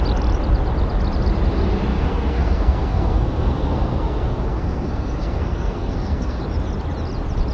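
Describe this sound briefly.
Boeing 737-800's CFM56-7B turbofan engines give a steady jet rumble as the airliner climbs away after takeoff, slowly fading as it draws off.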